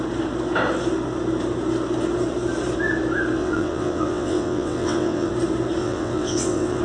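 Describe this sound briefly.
Miniature pinscher puppies scuffling on a tiled floor.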